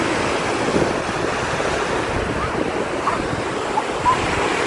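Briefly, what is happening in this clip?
Ocean surf breaking and washing up the beach, with wind buffeting the phone's microphone.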